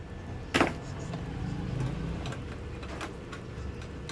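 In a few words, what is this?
handling noise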